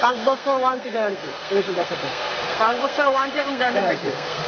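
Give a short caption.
CNC router carving a wooden panel: the spindle runs with a steady whir while the stepper drives whine in short glides that rise and fall in pitch as the gantry speeds up and slows down between cuts.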